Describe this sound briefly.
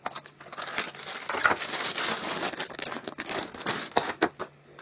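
Plastic capsule toys being opened by hand: paper and plastic wrapping crinkling and tearing, with sharp clicks, coming in irregular spells with short pauses between. A faint steady low hum runs underneath.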